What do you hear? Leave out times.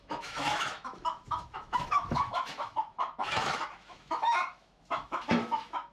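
Chickens clucking close by, mixed with a shovel scraping and scooping feather-strewn litter off a hard coop floor in quick, uneven strokes.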